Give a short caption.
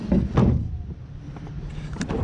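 Upholstered armchair knocking and scraping against a pickup truck's metal tailgate and bed as it is pushed in.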